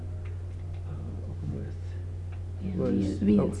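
A steady low electrical hum from the sound system, with a few faint clicks from a laptop being operated at the lectern. Quiet talk comes in near the end.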